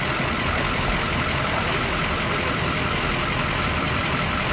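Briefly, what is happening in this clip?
Fire apparatus engines idling steadily.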